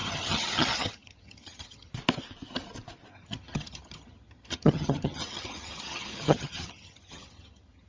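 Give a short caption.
Cardboard parcel box being opened by hand, with the plastic wrapping inside rustled and torn: tearing and crinkling in two longer bursts, with sharp clicks and scrapes between them.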